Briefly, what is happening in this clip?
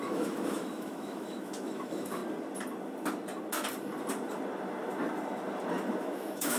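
Passenger train running on the line, heard from inside the carriage: a steady rumble of wheels on rails. A few sharp knocks cut through.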